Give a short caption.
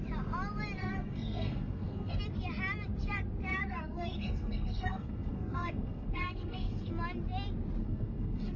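Steady road and engine rumble inside a moving car's cabin, with a young girl's voice talking over it through most of the stretch.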